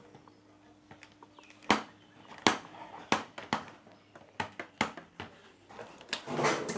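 Sharp clicks and knocks, about half a dozen over several seconds, from hands handling the chassis, circuit boards and wiring of an opened CRT TV. A longer, louder rustle comes near the end as a hand sweeps over the chassis.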